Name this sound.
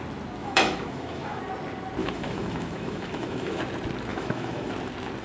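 simmering sauce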